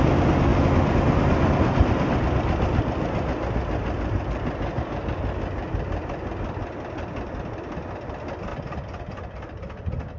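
John Deere 60 tractor's two-cylinder engine idling with a regular, even beat of strokes, fading steadily.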